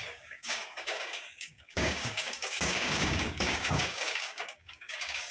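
A small hanging punching bag being punched: one sharp smack about two seconds in, followed by a couple of seconds of further hits.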